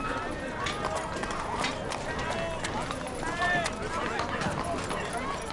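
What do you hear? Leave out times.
Street bustle of indistinct voices with scattered knocks.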